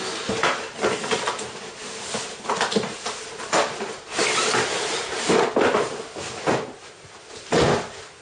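Cardboard motherboard packaging being handled: the inner box is pulled out of its outer cardboard sleeve with scattered rustles, scrapes and knocks. A loud thump near the end as the box is set down on a wooden desk.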